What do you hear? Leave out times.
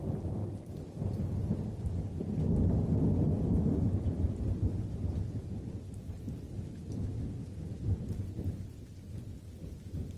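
Thunderstorm with light rain: low distant rumbling.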